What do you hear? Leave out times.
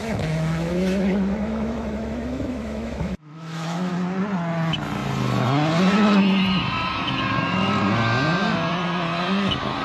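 Rally cars at full speed on gravel stages: turbocharged four-cylinder engines revving up and down through quick gear changes.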